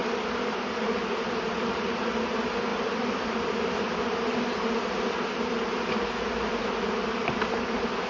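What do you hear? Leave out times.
Honeybees from an opened hive buzzing in a steady hum, many of them in the air.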